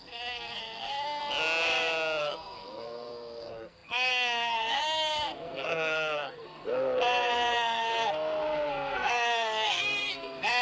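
A flock of sheep bleating: one call after another, several overlapping, with wavering pitch.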